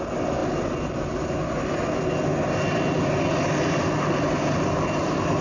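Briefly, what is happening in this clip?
Boeing 737-800's CFM56-7B turbofan engines running at taxi power as the airliner taxis, a steady jet rumble.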